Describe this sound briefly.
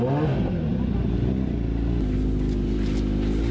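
Sport-bike engines, a Suzuki Hayabusa's inline-four among them.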